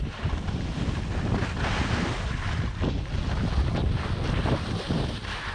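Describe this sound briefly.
Wind buffeting the microphone during a downhill ski run, with a steady low rumble.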